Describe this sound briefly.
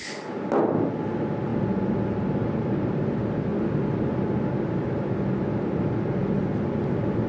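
Steady room hum and hiss throughout, with a few small sharp clicks.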